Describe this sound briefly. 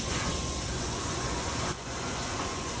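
Makino MC-108 horizontal machining center running a cut under flood coolant: a steady hiss of coolant spraying over the workpiece and machine noise, with a faint whine that comes and goes.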